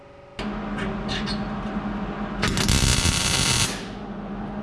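A welder striking a single short tack weld on sheet-steel floor pan: a burst of crackling arc noise a little over a second long, about halfway through. A steady hum comes on under a second in and carries on under it.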